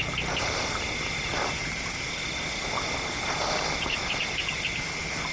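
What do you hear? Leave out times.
Insects calling steadily in high, unbroken tones.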